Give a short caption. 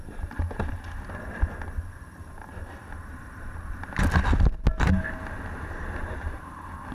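Snowboard sliding and carving down a groomed snow piste, a steady scraping hiss of the board on the snow.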